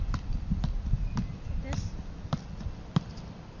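Soccer ball being juggled: short, sharp taps of feet and knees striking the ball, irregularly spaced at roughly two to three a second, over a low rumble.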